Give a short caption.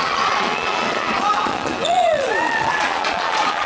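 Live basketball game in an echoing gym: a ball bouncing on the hardwood floor, short sneaker squeaks on the court, and spectators' voices and calls throughout.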